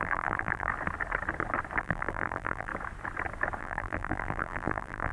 Kuktiškės, Lithuania, swampy lake
Hydrophone in the swampy lake